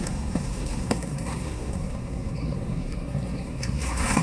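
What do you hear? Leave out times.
Pit bull-type dog gnawing and tugging at an old car tyre: scattered crunches, scrapes and clicks of teeth and paws on the rubber, over a steady low background.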